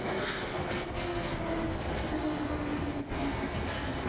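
London Underground Bakerloo line 1972 Stock train running into a deep-level tube platform: loud, steady wheel-and-rail noise with a whine that slowly falls in pitch as it arrives.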